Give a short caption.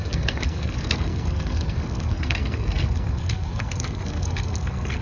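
Wind buffeting a phone microphone outdoors: a steady low rumble, with scattered faint clicks.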